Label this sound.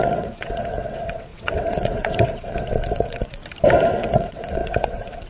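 underwater water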